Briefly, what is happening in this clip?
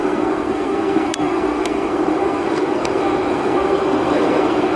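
Berlin U-Bahn train approaching through the tunnel into the underground station: a steady rushing noise that slowly grows louder.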